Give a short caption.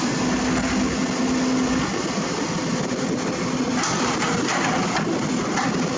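Sumitomo SH210 hydraulic excavator's diesel engine running steadily with a held hum.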